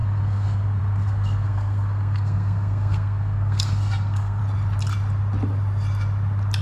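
A person eating rice and curry with her fingers: soft chewing with a few short, sharp, wet mouth clicks and lip smacks, the loudest about halfway through, over a steady low hum.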